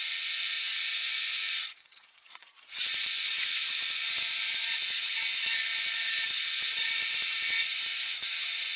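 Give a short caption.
Milling machine cutting aluminium angle with an end mill.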